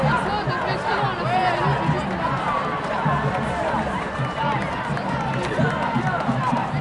On est plus chaud que le climat!